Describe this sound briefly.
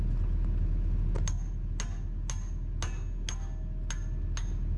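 Mini excavator's diesel engine idling steadily. Sharp metal-on-metal hammer blows on a steel attachment pin come singly a couple of times.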